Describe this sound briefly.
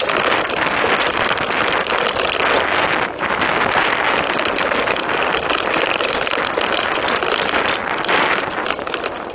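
Mountain bike ridden over a dirt and gravel track: the tyres crunch over the ground and the bike clatters and rattles without a break.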